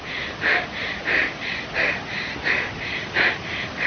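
A woman panting hard close to the microphone, quick heavy breaths about three a second, out of breath from climbing steep stairs.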